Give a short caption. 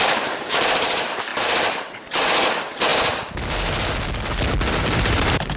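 Heavy machine-gun fire in long bursts with short breaks between them.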